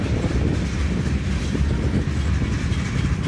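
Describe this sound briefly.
Freight cars of a fast CSX manifest train rolling past, covered hoppers and tank cars on steel wheels, making a steady low-heavy rolling noise with faint wheel clicks.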